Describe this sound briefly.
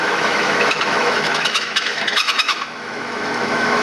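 Drill press running a step bit through aluminum plate.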